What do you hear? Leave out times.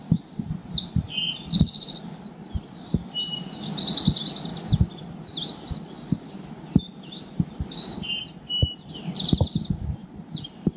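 Dawn chorus of several songbirds: short high chirps and trills repeating over and over.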